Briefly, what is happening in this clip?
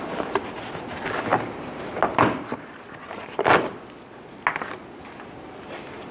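Plastic filler panels on a 2005 Chrysler 300's front end being worked loose and pulled out by hand: a run of small plastic clicks and knocks.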